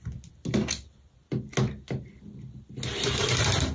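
A clear acrylic quilting ruler and fabric being handled on a cutting mat: a series of short taps and knocks, then about a second of steady rubbing near the end.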